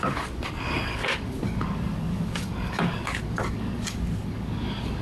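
Sandals stepping on a tile floor: a handful of short taps and scuffs, irregularly spaced.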